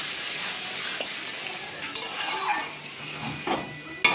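Marinated chicken sizzling in hot masala in a black iron kadai while a metal spatula stirs and scrapes it. A few sharp metallic knocks come near the end.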